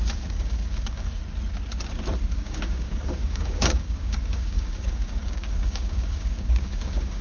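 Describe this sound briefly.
A car driving on a wet road, heard from inside the cabin: a steady low engine and road rumble with scattered sharp ticks.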